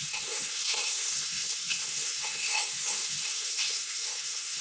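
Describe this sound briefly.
Chopped onions frying in oil in an aluminium pressure cooker with a steady sizzle, cooking to brown.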